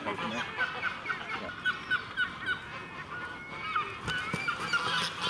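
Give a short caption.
A flock of domestic geese honking over and over, many short calls overlapping.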